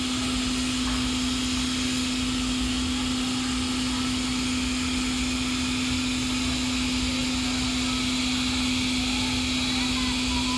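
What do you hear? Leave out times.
A steady machine hum holding one constant pitch over a low rumble, unchanging throughout.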